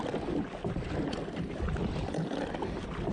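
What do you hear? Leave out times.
Kayak paddling.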